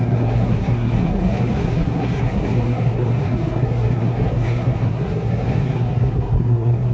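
Engine and road noise heard from inside a moving car's cabin: a steady low drone with even tyre and wind rush.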